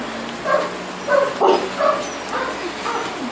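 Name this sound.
puppy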